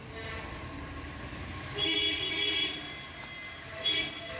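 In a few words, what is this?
horn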